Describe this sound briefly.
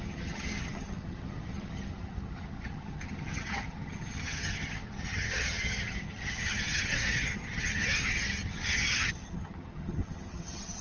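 Plastic toy car and a chain of clothespins pushed and dragged across a concrete floor.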